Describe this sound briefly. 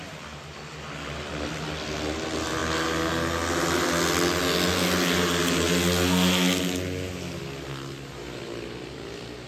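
Speedway bikes' single-cylinder 500cc methanol engines running flat out as the riders race past.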